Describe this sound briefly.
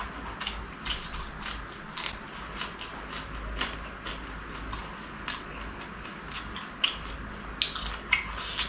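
Close-miked chewing of a raw green chilli: repeated, irregular crisp crunches.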